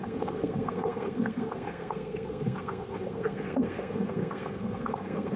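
Horse in a straw-bedded stall making scattered light rustles and taps as it shifts about, with one sharp knock about three and a half seconds in.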